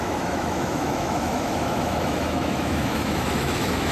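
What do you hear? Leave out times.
Heavy trucks passing on a highway.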